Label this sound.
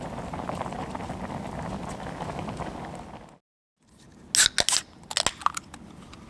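beer can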